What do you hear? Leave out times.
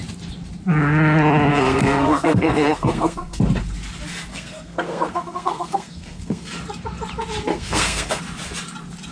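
Backyard chickens clucking and calling in a coop.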